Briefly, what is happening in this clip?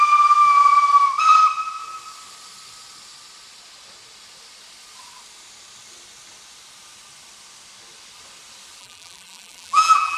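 Steam whistle of SNCF 140 C 27 steam locomotive.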